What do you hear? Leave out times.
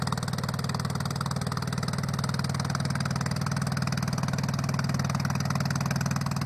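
Vintage light aircraft's piston engine droning steadily, a constant low hum with no change in pitch.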